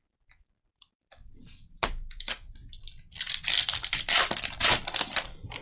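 Silver foil wrapper of a trading-card pack crinkling and tearing open in a dense run of crackles, loudest about four and a half seconds in. A single sharp click comes about one and a half seconds in.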